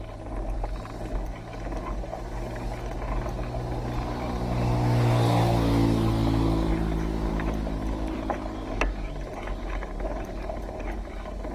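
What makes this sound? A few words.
vehicle engine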